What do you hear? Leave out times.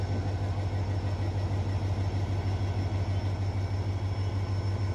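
Diesel locomotive engine running steadily close by: a loud, even low rumble with a fast pulse and a faint thin whine above it.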